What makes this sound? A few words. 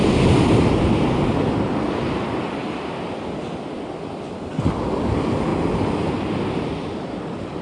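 ocean waves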